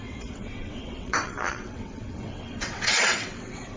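Sugar tipped from a bowl into a steel mixer-grinder jar, with clinks and scrapes of the bowl and steel jar being handled: two short sounds just over a second in and a longer one about three seconds in.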